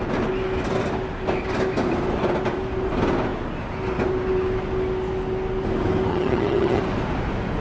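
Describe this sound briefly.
Train on an industrial railway.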